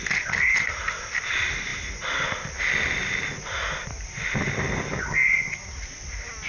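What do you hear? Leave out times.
A small open wood fire crackling, with scattered sharp pops and clicks, over a steady high insect drone and short repeated chirps.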